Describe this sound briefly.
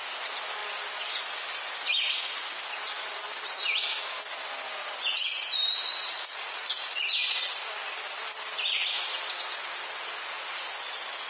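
Garden ambience: a steady, high-pitched trill of singing insects.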